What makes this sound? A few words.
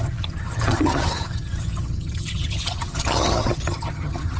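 water pouring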